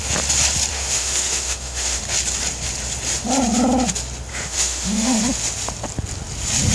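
Westie terrier nosing and sniffing through dry fallen leaves, the leaves crackling and rustling around its muzzle. The dog gives three short low whimpers, about halfway in, a second later, and near the end.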